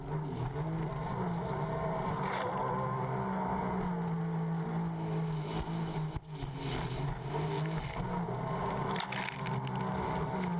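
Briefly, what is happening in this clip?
Sea-Doo personal watercraft engine running hard, its pitch rising and falling again and again as the throttle and load change, over the rush of water and spray hitting the hull and camera, with a few sharp splashes.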